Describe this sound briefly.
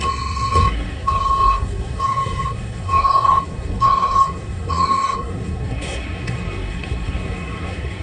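Tow truck's reverse alarm beeping as the wrecker backs up.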